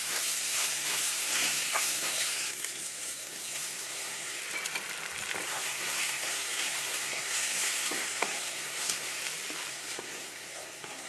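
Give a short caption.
Chopped onion and tomato masala sizzling in oil in a nonstick pan, with a wooden spatula scraping and tapping the pan as it stirs.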